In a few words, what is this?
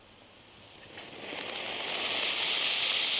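firework fountain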